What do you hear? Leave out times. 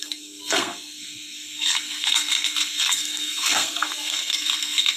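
Raw crab pieces tipped into a hot kadai of onion-spice masala and turned with a metal spatula: a few sharp knocks of shell and spatula against the pan over a sizzle.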